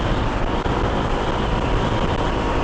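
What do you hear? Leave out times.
Kymco KRV 180 scooter's single-cylinder engine under way.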